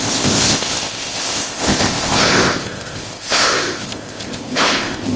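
Dry grass stems and leaves rustling and crackling as they are pushed aside close by, in several bursts about a second apart.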